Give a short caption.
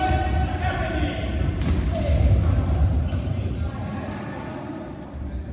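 Futsal ball being kicked and bouncing on a wooden sports-hall floor: repeated short sharp impacts at irregular intervals, with players calling out, all echoing in the large hall.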